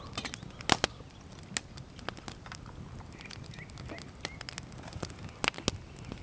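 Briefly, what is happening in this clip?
Campfire of slightly damp firewood crackling, with irregular sharp cracks. A small bird chirps briefly a few times in the background.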